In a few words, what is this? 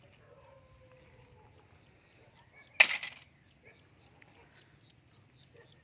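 plastic toys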